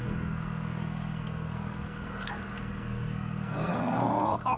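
Outboard motor running steadily, a low even engine hum. A person's voice rises over it near the end.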